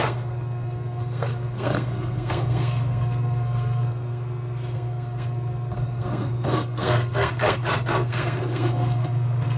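A knife sawing back and forth through a crusty baguette on a plastic cutting board: crunchy, rasping strokes in clusters, one loaf slice after another, over a steady low hum.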